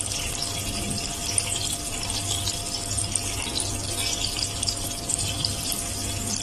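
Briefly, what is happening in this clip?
Floured chicken fillet pieces frying in melted butter in a pan.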